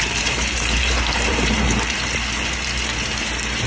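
Flour-dredged chicken pieces frying in shallow hot oil in a pan: a steady sizzle with many small crackles.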